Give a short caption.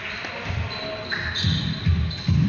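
Basketball bouncing on a wooden gym floor during play, a run of irregular thumps, with short high sneaker squeaks as players run and turn on the court.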